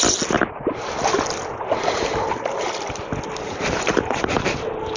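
Sea water lapping and splashing close by, with a brief rushing hiss right at the start and scattered sharp clicks throughout from hands working a fly rod and reel.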